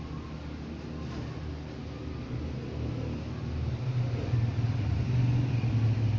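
A low, steady engine hum that grows louder about three and a half seconds in and eases off slightly near the end.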